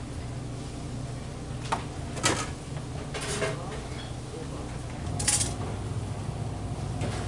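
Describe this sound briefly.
Kitchen handling sounds: a few sharp knocks and clatters over a steady low hum.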